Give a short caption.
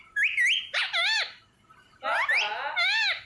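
Parrot calling in a quick run of about ten short, high squawks that slide up and down in pitch.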